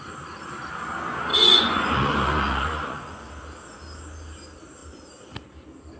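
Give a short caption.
Insects chirping in a steady, regular pulse in the background.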